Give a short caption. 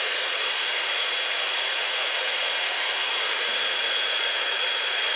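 Holz-Her Derby hand belt sander running steadily, a noisy rush with a thin high whine.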